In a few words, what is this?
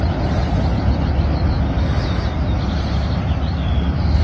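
jet engine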